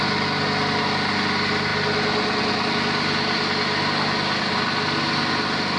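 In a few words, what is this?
onion grinder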